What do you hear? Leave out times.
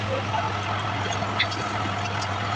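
Wood lathe running with a steady motor hum while a turning tool cuts into the spinning wood.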